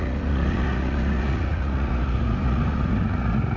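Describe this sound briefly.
ATV engine running steadily while riding along a trail, with tyre and chassis noise.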